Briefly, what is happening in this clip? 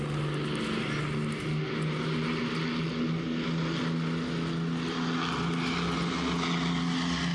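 A Hawker Hurricane and a Supermarine Spitfire flying past together, their propeller-driven piston engines making a steady deep drone.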